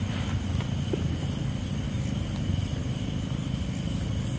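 Crickets chirping at night: short high chirps repeating evenly about three times a second, over a steady thin trill.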